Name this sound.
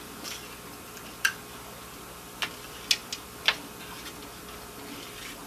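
fishing rod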